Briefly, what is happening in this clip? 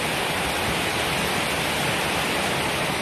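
Heavy tropical rainstorm: a loud, steady rush of downpour driven by strong wind.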